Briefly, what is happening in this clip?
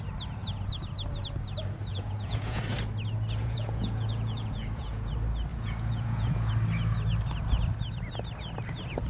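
A crowd of Pekin ducklings peeping nonstop in rapid, high cheeps.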